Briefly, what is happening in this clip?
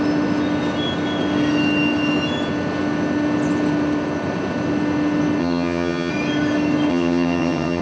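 Date-processing oven conveyor line running: a steady machine hum with a gently pulsing tone, and short high-pitched squeals that come and go throughout.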